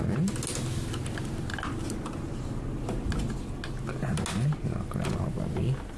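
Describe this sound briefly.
Light clicks and taps of a screwdriver and plastic parts being handled inside an opened ink-tank printer's gear and motor assembly, with voices talking in the background.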